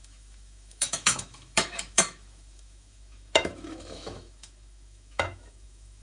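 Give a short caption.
A metal ladle clinking against a pan and a soup plate as garlic soup is ladled out, in scattered groups of sharp knocks.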